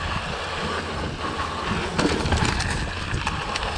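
Wind buffeting a camera microphone over the rumble of mountain bike tyres rolling fast on a dirt trail, with scattered clicks and rattles from the bike over bumps.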